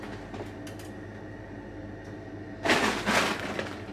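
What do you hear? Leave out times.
Clothes being stuffed by hand into the drum of a front-loading washing machine.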